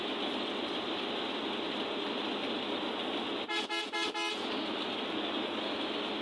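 Steady road and engine noise inside a moving bus cabin, with three short horn toots in quick succession about three and a half seconds in.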